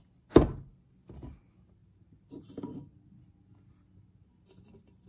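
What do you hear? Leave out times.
Fragrance bottles being handled and set down on a hard surface.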